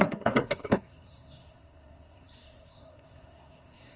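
Wooden tool handles clacking against each other and the bucket, a quick run of sharp knocks within the first second. After that there are only faint bird chirps.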